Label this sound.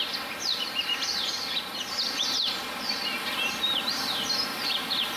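birds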